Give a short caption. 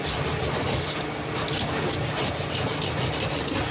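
Large kitchen knife cutting the rind off a whole pineapple, a quiet scraping and rasping of the blade through the skin.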